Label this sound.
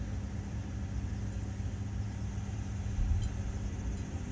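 engine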